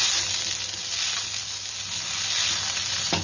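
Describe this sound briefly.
Flat rice noodles stir-frying in a white speckled nonstick wok: a steady sizzle.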